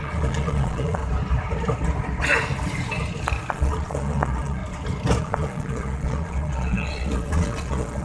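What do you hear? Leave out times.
Steady low rumble of a moving vehicle heard from inside the cabin, engine and road noise.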